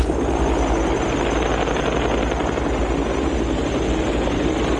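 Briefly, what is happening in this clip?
Bell UH-1 "Huey" helicopters running at lift-off power, a steady heavy rotor throb with turbine noise.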